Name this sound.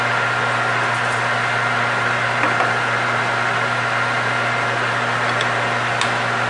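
lathe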